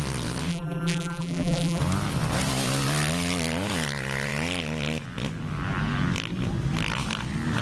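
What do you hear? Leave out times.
Enduro motorcycle engines revving as the bikes ride past on a dirt track, the engine pitch rising and falling with the throttle. The sound breaks off abruptly a few times as one passing bike gives way to the next.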